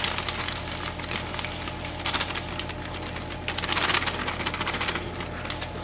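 Plastic bag of powdered sugar crinkling and rustling as it is squeezed and shaken out into a mixing bowl, in irregular short crackly bursts.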